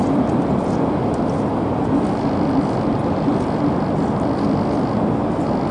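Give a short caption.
Rough sea surf breaking against a concrete tetrapod breakwater and on a pebble shore: a steady, unbroken rush of crashing waves.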